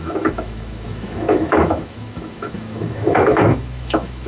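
Metal clunks and scrapes from a Land Rover front axle's hub and brake drum being turned by hand on the bench. Two louder clusters of knocks come about one and a half and three and a half seconds in, with lighter clicks between.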